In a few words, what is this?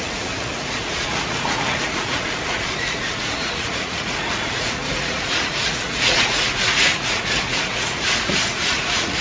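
wiping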